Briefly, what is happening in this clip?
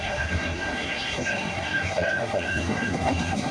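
Freight train of autorack cars rolling steadily past, a continuous rumble of wheels on rail with a steady high-pitched tone running over it.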